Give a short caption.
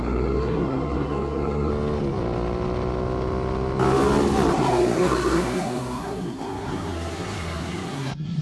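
Suzuki SV650A's 645 cc V-twin through an aftermarket full exhaust system with a Black Knight muffler, accelerating hard past on the road: the note climbs, drops back at each gear change and climbs again, several times over.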